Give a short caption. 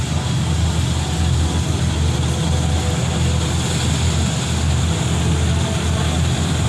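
Kartar 4000 combine harvester's diesel engine running steadily under load as it cuts and threshes wheat. A low, even engine drone sits under a steady high rushing hiss from the machine's threshing and cleaning works.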